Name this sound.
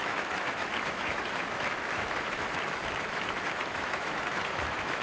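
audience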